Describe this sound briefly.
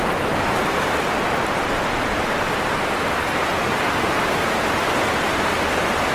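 Sea waves washing onto the shore: a steady rush of surf that swells and eases slowly.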